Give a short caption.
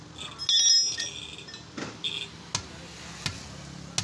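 Hammer blows on a punctured tractor front tyre and its steel rim.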